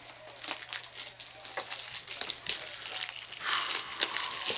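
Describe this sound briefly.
A trading-card pack wrapper being torn open and crinkled by hand, with many small clicks and rustles.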